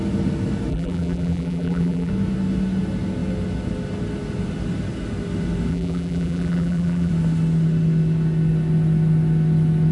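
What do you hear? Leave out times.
Steady cabin drone of a Boeing 737-800 moving on the ground, engines and cabin air running.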